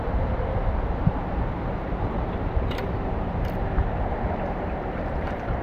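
Steady rush of river water, with wind buffeting the microphone and a couple of faint clicks near the middle.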